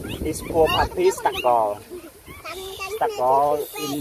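Newborn puppy crying: a string of short, high whining cries that bend and fall in pitch, with a low rumble of wind or handling noise that stops about a second in.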